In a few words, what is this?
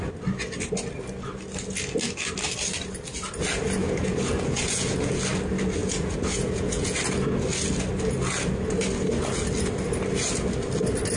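onion peeling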